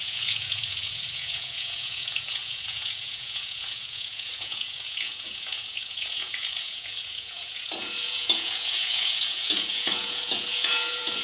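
Chopped tomato sizzling in hot oil in a kadhai. About two-thirds of the way through, a steel ladle starts stirring and scraping in the pan with repeated short strokes over the steady sizzle.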